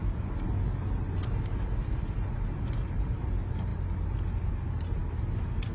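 Road and engine noise heard inside a moving car's cabin: a steady low rumble, with a few faint clicks.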